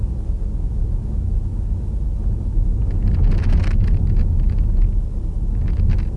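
Car engine and road noise heard from inside the cabin while driving, a steady low rumble. About three and a half seconds in there is a short burst of rattling clicks, the loudest moment, with a few lighter clicks near the end.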